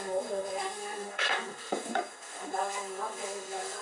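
Kitchen utensils and cookware clattering: a sharp metallic clink about one and a half seconds in, then a second knock about half a second later, with voices faintly in the background.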